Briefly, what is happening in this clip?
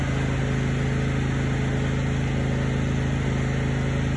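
An engine running steadily at a constant speed.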